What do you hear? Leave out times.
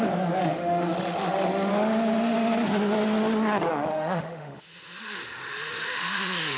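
Rally cars on a gravel stage, their turbocharged engines revving hard, with the pitch rising and dropping through gear changes and lifts as each car passes at speed.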